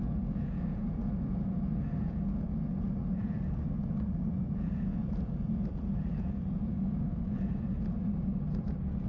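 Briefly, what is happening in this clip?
Steady low rumble of a mountain bike riding a rough, broken dirt track: wind on the microphone mixed with tyre and frame vibration, with scattered small clicks and rattles.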